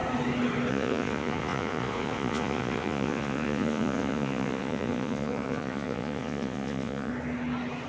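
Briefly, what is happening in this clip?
Diesel engine of an asphalt paver running with a steady hum while it lays a fresh road surface.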